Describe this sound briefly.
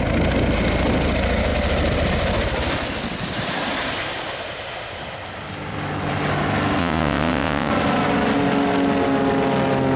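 A run of low aircraft passes. An Alouette III helicopter's rotor and turbine sound first.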